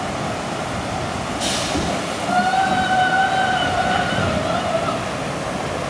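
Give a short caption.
Steady rushing noise of a water park around the loop slides.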